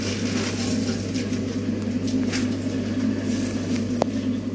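A steady low hum with faint background hiss, and a single faint click a little past three and a half seconds in.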